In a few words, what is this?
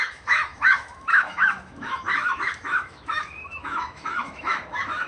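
dog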